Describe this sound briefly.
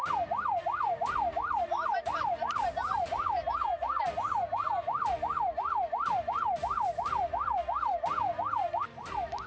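Ambulance siren in a fast yelp.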